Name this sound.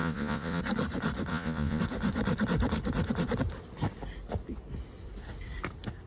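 hand saw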